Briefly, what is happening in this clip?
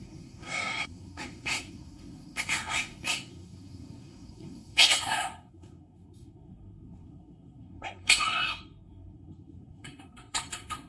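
Blue Quaker parrot (monk parakeet) making short squawks, chirps and clicking noises in scattered bursts.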